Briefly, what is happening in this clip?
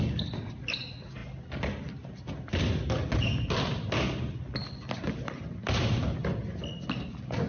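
Badminton rackets batting air-filled balloons.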